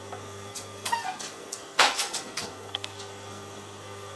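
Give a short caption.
Electric overlock sewing machine running with a steady low hum.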